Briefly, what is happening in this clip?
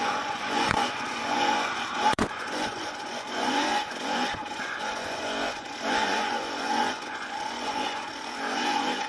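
Several dirt bike engines, the nearest being the camera bike's own, revving up and down in short bursts under load on a steep rocky hill climb.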